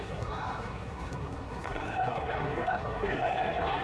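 Indistinct men's voices talking, growing stronger in the second half, with one sharp knock a little before halfway.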